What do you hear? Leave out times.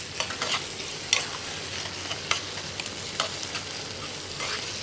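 Sliced bell peppers and onions sizzling in butter and sauce in a frying pan. A metal spoon stirs and scrapes against the pan, making frequent short clicks over the steady sizzle.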